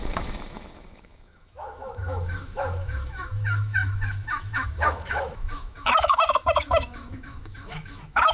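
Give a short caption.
Farmyard poultry calling.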